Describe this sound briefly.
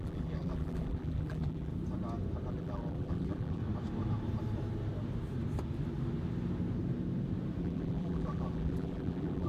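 Steady engine and tyre drone of a car driving on a snowy road, heard from inside the cabin.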